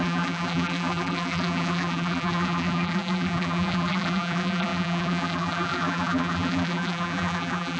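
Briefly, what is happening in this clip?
Caterpillar D5G LGP bulldozer's diesel engine running steadily at a constant pitch under load as it pushes dirt.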